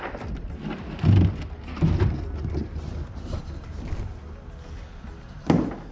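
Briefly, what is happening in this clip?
Wooden crate boards and cardboard packing being handled.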